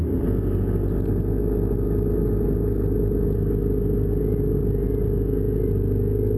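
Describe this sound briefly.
2006 Yamaha Apex Attak snowmobile's four-stroke inline-four engine running at low revs.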